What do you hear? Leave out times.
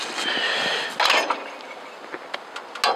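Sharp metallic clanks and knocks, several in a row, some ringing briefly, as a log is levered with a cant hook and clamped on the steel bed of a Norwood HD36 portable sawmill.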